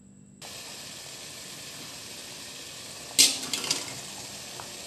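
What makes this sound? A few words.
boiling water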